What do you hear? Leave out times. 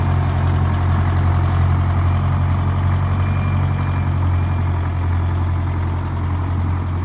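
Caterpillar 920 wheel loader's diesel engine running steadily as the loader drives.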